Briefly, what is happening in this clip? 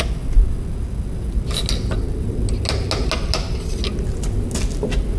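Sharp clicks and taps of a ramrod and loading rod working in the barrel of a black-powder muzzle-loading match pistol as it is loaded.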